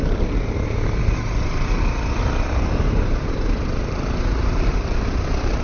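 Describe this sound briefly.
Honda XL 600 single-cylinder enduro engine running steadily under way, mixed with a heavy rush of wind on the helmet microphone.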